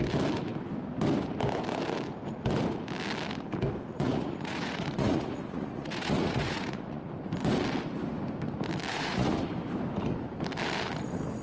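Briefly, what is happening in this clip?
Aerial fireworks display.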